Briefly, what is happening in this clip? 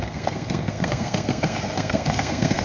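Friesian horses splashing through shallow lake water, their hooves churning and spraying the water.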